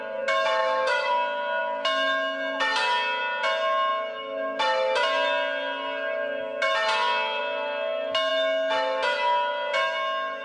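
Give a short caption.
Three church bells tuned in A, cast by Angelo Bianchi in 1945, rung a distesa: swinging full circle.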